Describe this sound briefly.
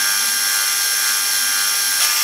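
Milling machine spindle running with a steady whine while a drill bit cuts holes through a metal plate.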